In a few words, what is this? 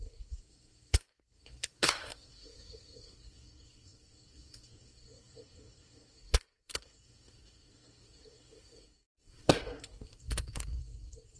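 rifle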